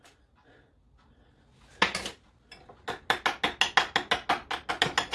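A metal utensil clinking against a ceramic bowl of mayonnaise sauce: one knock about two seconds in, then a fast run of light taps, about six a second.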